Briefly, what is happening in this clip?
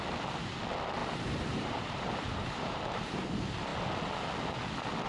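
Wind buffeting an onboard camera microphone on a descending rocket section hanging under its parachute: a steady rushing noise with occasional louder gusts and thumps.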